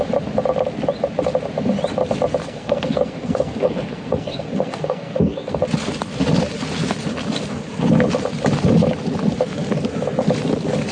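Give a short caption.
Rustling and crackling of leaves, twigs and undergrowth, with footsteps on a leaf-strewn dirt path, as a mountain bike is pushed along an overgrown trail.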